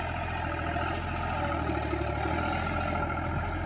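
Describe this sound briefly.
John Deere 5103S tractor's three-cylinder diesel engine running steadily under load as it pulls a nine-tine cultivator through dry stubble. It grows gradually louder as the tractor draws nearer.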